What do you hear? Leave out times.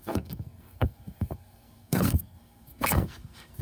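Household items being handled and set down.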